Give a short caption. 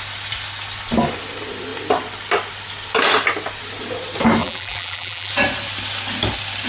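Onion and garlic going into hot olive oil in a frying pan.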